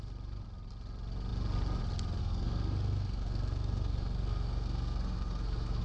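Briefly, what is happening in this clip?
ATV engine running steadily while the machine drives across a field, its low rumble shifting up and down in steps as the throttle changes.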